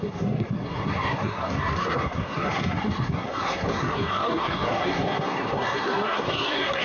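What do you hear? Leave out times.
Track-meet spectators yelling and cheering on relay runners, several voices overlapping throughout.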